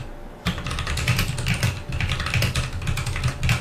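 Fast typing on a computer keyboard, a rapid irregular run of keystrokes starting about half a second in after a short pause.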